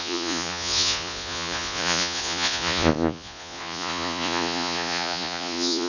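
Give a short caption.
A flock of racing pigeons cooing over one another, the wavering coos overlapping throughout, with scattered sharp clicks.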